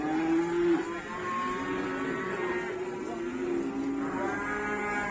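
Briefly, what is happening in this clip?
Several cows mooing, long drawn-out calls that overlap one another, one starting as another ends.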